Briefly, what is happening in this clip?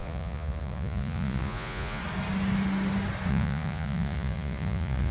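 Off-road 4x4 engines running and pulling through shallow lake water, the engine note rising and falling as the throttle changes, over a steady wash of splashing water and wind.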